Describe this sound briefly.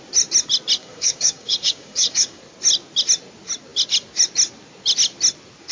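Parakeet calling.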